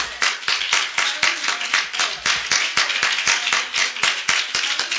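Congregation clapping after the sermon ends: many quick, uneven hand claps from several people, several a second.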